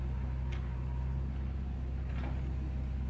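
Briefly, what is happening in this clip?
JCB 3DX backhoe loader's diesel engine running steadily while the backhoe arm swings and digs, with several clanks from the arm and bucket.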